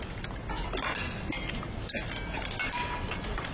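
Cutlery clinking against plates and bowls as several people eat, in irregular light clinks, a few with a short ring.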